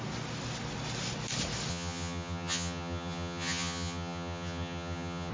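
Kitchen handling noises as banana pieces are put into a glass blender jar: a sharp knock about a second in, a softer one a little later, and a brief rustle, over a low steady hum.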